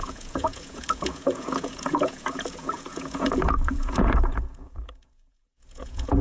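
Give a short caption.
Underwater noise at a speargun-mounted camera: water rushing and sloshing around the housing, with frequent clicks and knocks and swells of low rumble.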